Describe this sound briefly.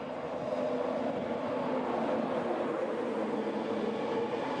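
Steam-hauled passenger train passing at speed: LNER A1 Pacific No 60163 Tornado and its coaches rushing by on the main line.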